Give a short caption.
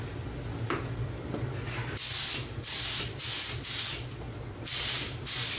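Gravity-feed spray gun spraying primer in short bursts of hiss.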